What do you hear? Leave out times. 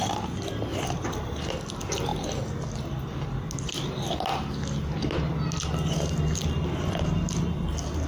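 Close-up chewing and crunching of broken baked-clay diya pieces in the mouth: irregular sharp crunches.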